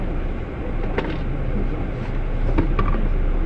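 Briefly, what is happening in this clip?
Jeep engine running at low revs as the vehicle crawls over a rutted mud track.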